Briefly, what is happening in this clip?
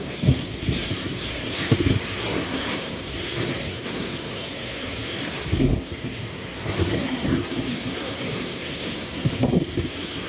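Steady mechanical rumble and hiss, broken by frequent irregular low knocks and thumps.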